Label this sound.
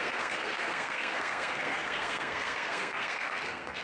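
audience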